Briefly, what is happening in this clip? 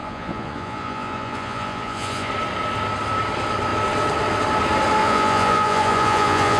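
Loaded freight oil train passing.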